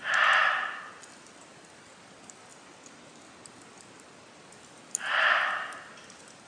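A roe deer barks twice, two loud short barks about five seconds apart, which the camper takes for protest at his presence. Between them a wood fire in a fire pit crackles faintly.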